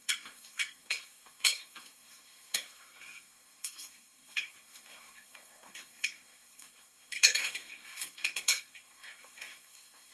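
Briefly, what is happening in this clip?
Scattered sharp clicks and clinks at irregular intervals, some bunched in quick clusters.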